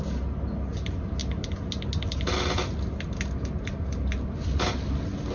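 An iPhone ringtone preview cuts off right at the start, followed by scattered light clicks and taps of gloved fingers tapping and handling the phone, with two short rustling bursts, over a low steady hum.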